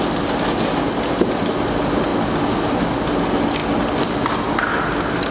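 Mortar mixer and pump running steadily with a constant hum and a dense rushing noise. A single sharp knock comes about a second in.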